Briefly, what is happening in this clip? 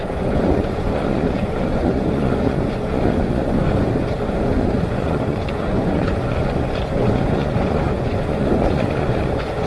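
Wind rushing over the microphone of a handlebar camera on a moving bicycle, a steady rumbling noise.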